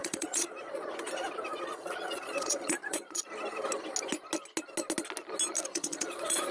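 Hand hammer striking a steel hole punch through a sheet-iron plate on a block anvil: many sharp metallic clinks in irregular runs, quickening to several strikes a second near the end, as rows of holes are punched in the plate.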